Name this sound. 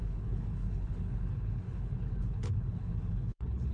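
car interior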